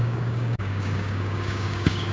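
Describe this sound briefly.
Small birds chirping outside the tent, with a few sharp clicks and rustles as bedding is handled, over a steady low hum.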